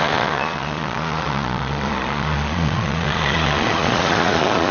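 Road traffic noise: a motor vehicle's engine hum under a steady rush of passing-traffic noise, the hum loudest from about two to four seconds in.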